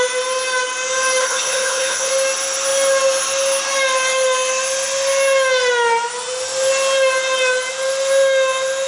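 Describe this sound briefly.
Trim router serving as a CNC router's spindle, running at a high, steady whine while its bit carves a relief into a wooden panel, with a hiss from the cutting.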